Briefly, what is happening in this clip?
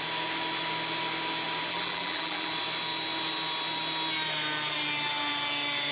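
Benchtop thickness planer switching on with a rising whine and running with a steady high whine.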